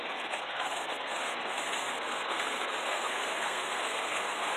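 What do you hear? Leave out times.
Steady rain falling, a continuous even hiss that grows gradually louder.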